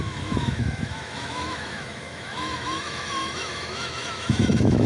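Electric drive motor and gearbox of a radio-controlled Nissan dump truck model whining, its pitch wavering with the throttle as it drives loaded over a sandy track. It turns louder and rougher near the end.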